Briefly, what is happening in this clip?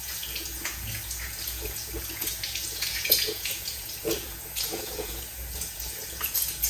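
Bathroom basin tap running in a thin stream, with water splashing as hands are rubbed and rinsed under it.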